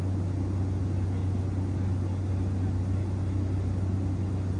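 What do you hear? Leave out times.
Cessna 208B Grand Caravan's single PT6A turboprop engine and propeller in cruise, heard inside the cabin as a steady low drone that does not change.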